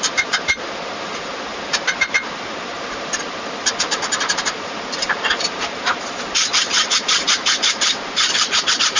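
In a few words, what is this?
wire brush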